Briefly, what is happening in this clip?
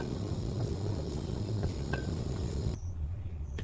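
SOTO camping gas stove burner running with a steady low hiss.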